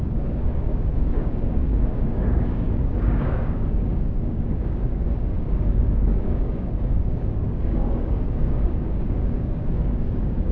Altstadt, Düsseldorf, Deutschland - Düsseldorf, Salm Bestattungen, pre room
At the underearth pre room hall to the private chael and some seperated farewell rooms.
The sound of the carpeted silent ambience with the crackling accents of some electric lights and wooden doors. In the background some voices from the entrance.
This recording is part of the intermedia sound art exhibition project - sonic states
soundmap nrw - topographic field recordings, social ambiences and art places
Düsseldorf, Germany, 24 January